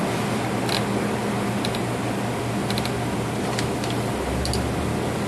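A string of short computer mouse clicks, about eight or nine, spaced irregularly, over the steady low hum of a running PC.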